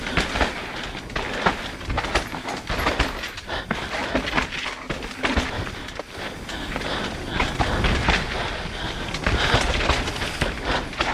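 Enduro motorcycle ridden over a rocky trail, heard from the rider's camera: a constant rush of noise with many irregular knocks and rattles as the bike jolts over rocks.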